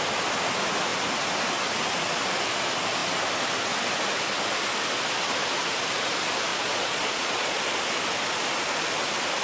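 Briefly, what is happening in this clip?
Small waterfall cascading over rocks, a steady, loud rush of water, running high after rain.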